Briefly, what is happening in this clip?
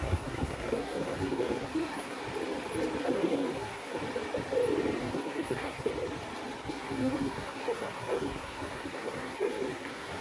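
Domestic pigeons cooing continuously, several birds overlapping, over a low rumble.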